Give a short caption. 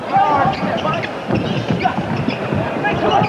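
A basketball being dribbled on a hardwood court, a string of short bounces, with voices in the arena behind.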